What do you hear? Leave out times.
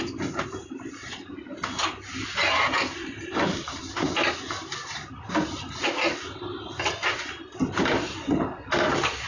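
Cloth scrubbing a kitchen shelf by hand in quick, irregular back-and-forth rubbing strokes, with sharper scrapes and knocks among them.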